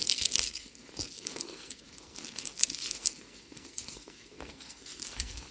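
Dry rosary pea seed pods crackling and crinkling as fingers crush them open in the palm, with light rustling of twigs. The crackles are faint and come in a few short spells.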